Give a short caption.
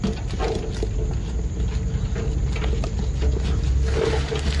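Live climbing perch flapping and splashing in a crowded basin, wet slaps and patters as a hand sorts through them.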